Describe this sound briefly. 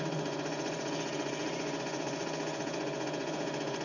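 Super 8 film projector running: a steady mechanical whir and rattle of the film-transport mechanism at an even level.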